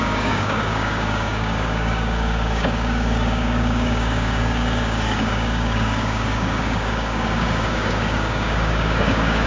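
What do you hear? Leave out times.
Kioti CK4010 compact tractor's diesel engine running steadily as the tractor moves snow with its front loader.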